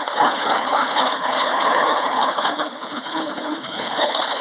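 Steady, loud engine-like machine running noise.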